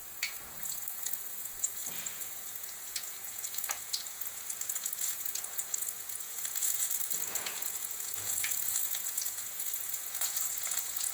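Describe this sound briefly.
Batter-coated green chillies (mirchi bajji) frying in hot oil in a kadai.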